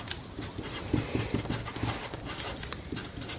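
Felt-tip pen writing on paper: a faint scratching of many short strokes as letters are drawn.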